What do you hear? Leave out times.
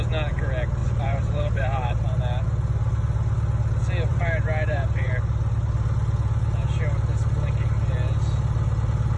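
Lycoming IO-360 four-cylinder fuel-injected aircraft engine and propeller, having just caught on a hot start, running steadily at a fast idle of about 1100 RPM.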